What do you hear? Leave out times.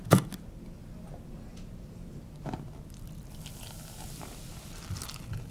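Kitchen knife chopping garlic chives and onion on a thick wooden cutting board.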